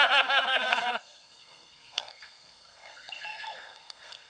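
Two men laughing hard together in rapid, rhythmic ha-ha bursts with a bleating quality, which break off abruptly about a second in.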